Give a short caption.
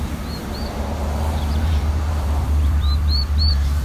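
Poultry chicks peeping.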